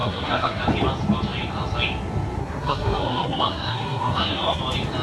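Kintetsu 2800 series electric train running at speed, heard from inside the car: the high-pitched whine of its resistance-controlled traction motors and gears over the steady rumble of wheels on rail.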